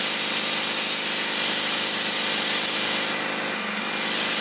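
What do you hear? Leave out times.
Homemade 12 V DC air compressor pump running steadily with a hum, while an airbrush fed by it sprays water with a strong hiss.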